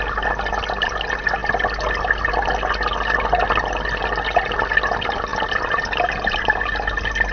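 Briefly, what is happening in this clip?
Muffled water sound heard through a submerged camera's waterproof housing in an aquarium: a continuous swishing, crackling wash over a steady low hum and a thin high whine.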